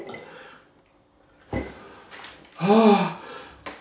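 A drinking glass handled and set down on a wooden table: a light clink, then one sharp knock a little under two seconds in. A man's short groan follows about three seconds in, with another light tap just before the end.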